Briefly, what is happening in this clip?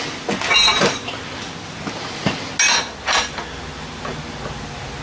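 Hand tools and steel fittings clinking against a vertical milling machine during setup, heard as several sharp metallic clinks in small clusters.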